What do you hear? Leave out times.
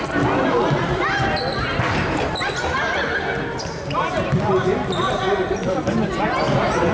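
Indoor football play in a large, echoing sports hall: the ball being kicked and bouncing on the wooden floor among players' running feet, with children's voices calling out throughout.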